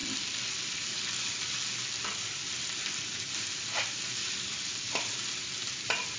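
Sliced bamboo shoots sizzling steadily in hot oil in a frying pan as they are stirred, with four short clicks of the utensil against the pan.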